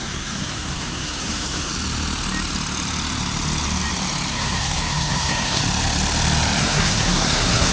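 DJI Agras T40 agricultural drone's rotors humming as it flies in low, growing steadily louder as it comes closer.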